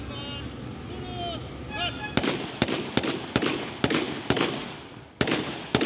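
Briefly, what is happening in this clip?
A line of police firing blank rounds from rifles pointed skyward in a ceremonial salute.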